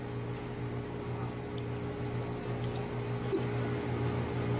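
Steady low mechanical hum of a running machine, with one faint short sound about three and a half seconds in.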